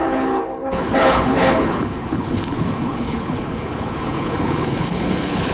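Diesel locomotive horn sounding a chord of several notes that cuts off about half a second in, followed by a second, shorter blast. After that comes a steady low rumble of engines and background noise.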